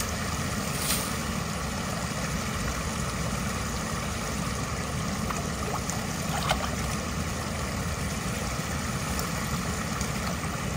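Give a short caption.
Steady rush of creek water flowing through a culvert that is being cleared of a beaver dam, with a few faint sharp clicks or snaps now and then.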